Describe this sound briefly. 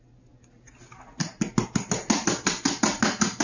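Plastic-lidded shaker jar of ground cinnamon shaken over pastry dough.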